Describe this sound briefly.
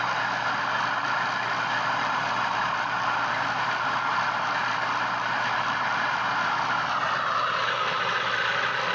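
Gas brazing torch burning with a steady hiss while copper refrigerant tubing is brazed.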